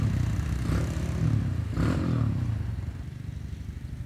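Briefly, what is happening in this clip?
A motor vehicle engine running.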